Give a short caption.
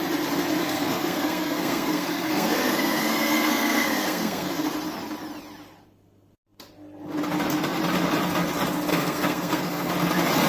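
Kenwood Prospero food processor running with its slicing/grating disc as vegetables are pushed down the feed tube and cut: a loud, steady motor whirr.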